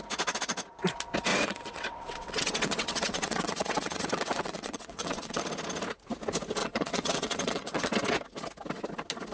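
Socket ratchet clicking in quick runs as bolts along the bottom of a car's front wing are undone, with a few sharp knocks of tools between the runs.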